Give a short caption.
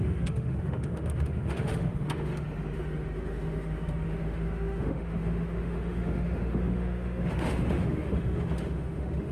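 Engine hum and road noise heard from inside a moving vehicle on a highway.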